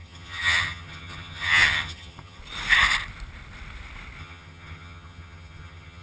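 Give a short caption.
Dog sled runners hissing and scraping over packed snow, with a steady low rumble.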